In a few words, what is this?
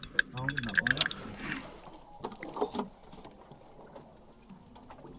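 fishing reel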